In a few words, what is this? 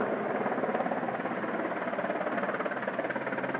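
helicopter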